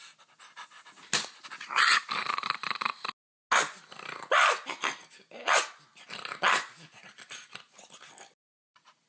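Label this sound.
human voice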